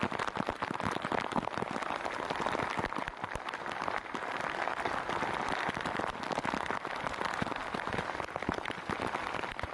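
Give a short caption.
Steady rain falling on a small outrigger fishing boat and the sea around it: a loud, even, crackling hiss that never lets up.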